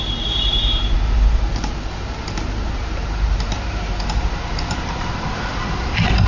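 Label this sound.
computer keyboard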